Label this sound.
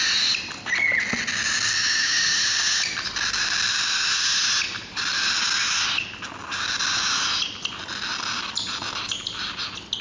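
cockatiel chick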